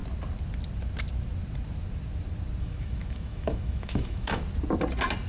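Small hand tools and parts being picked up and set down on a workbench: a few light clicks and clinks bunched in the last two seconds, over a steady low hum.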